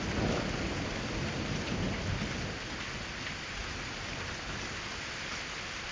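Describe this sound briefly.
Steady rain hissing.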